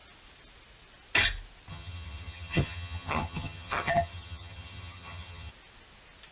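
Metal knocking as parts of the exhaust are handled at the pipe clamp under the car: one sharp clank about a second in, then a quick run of about five clanks and clicks, the last ringing briefly.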